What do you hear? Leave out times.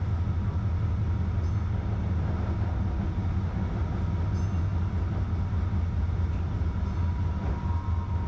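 2010 Kinki Sharyo electric light-rail car running along the track, heard from on board.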